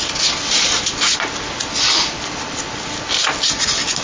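Sheet of origami paper rustling and crackling as hands handle and fold it, in scattered short crackles with a longer rustle about two seconds in and again about three and a half seconds in.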